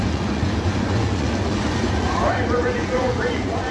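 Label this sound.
race cars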